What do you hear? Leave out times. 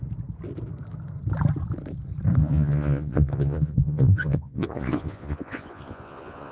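Muffled water rumbling and knocking against a waterproof camera held underwater, irregular, with many sharp clicks.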